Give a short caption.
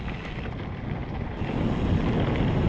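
Wind rushing over the camera on a mountain bike descending a dirt trail, with tyres rolling over dirt and gravel.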